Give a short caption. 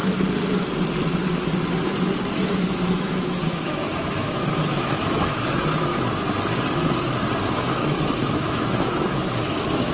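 Electric meat grinder with a spinning steel bowl running steadily, churning minced meat into a smooth paste.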